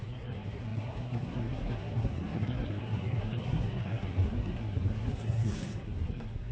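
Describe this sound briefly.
Car driving on a wet road, heard from inside the cabin: a steady low engine and road rumble with tyre hiss.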